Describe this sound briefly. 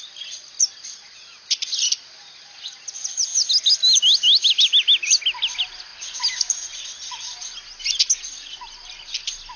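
Budgerigars chirping and chattering in many short high calls.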